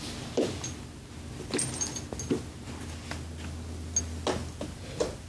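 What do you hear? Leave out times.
Soft scattered taps, scuffs and rustles of a kitten and a pit bull play-fighting on a rug, with a faint steady low hum underneath.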